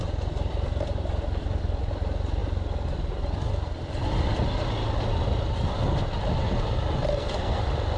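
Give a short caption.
Motorcycle engine running steadily under way, with some rising and falling in pitch.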